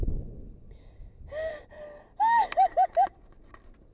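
A woman's high-pitched gasping whimpers of fright after a rope jump: two short cries about halfway in, then four quick, loud ones in a row. Wind noise on the microphone dies away at the start.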